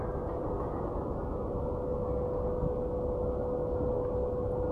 Unnamed Road, Костянтинівка, Донецька область, Украина - Промзона Константиновки
Звуки промышленного производства, ветер в деревьях и звуки птиц
Записано на Zoom H2n
Kostiantynivka, Donetska oblast, Ukraine, 10 August, 07:42